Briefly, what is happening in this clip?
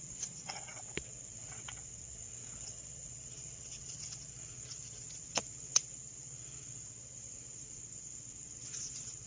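Steady high-pitched chorus of night insects, with a few faint sharp clicks.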